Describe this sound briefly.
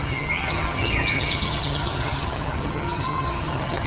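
Several songbirds calling and singing: scattered short chirps and sliding notes, with a couple of quick trills, over a steady low background rumble.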